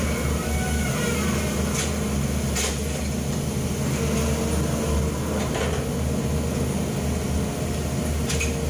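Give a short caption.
Long-arm excavator's diesel engine running steadily, heard from inside the cab, with scattered metallic clanks and knocks from the arm and bucket as it works.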